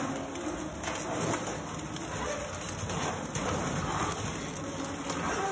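Twin-shaft shredder with hooked cutter blades crunching and tearing a wire-mesh basket with a metal-rod frame. The metal breaks up in a dense, continuous crunching and scraping.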